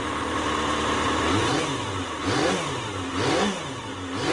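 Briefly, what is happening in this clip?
Kawasaki ZXR250's 250 cc inline-four engine revved at a standstill.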